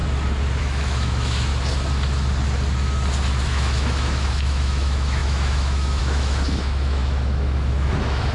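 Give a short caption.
Fire hose nozzle spraying a steady stream of water, an even hiss, over the steady low drone of a fire engine running its pump.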